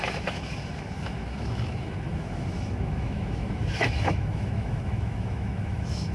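Mercedes-Benz S-Class sedan moving slowly, heard from inside the cabin as a low, steady hum. Two sharp clicks come about three and a half seconds in.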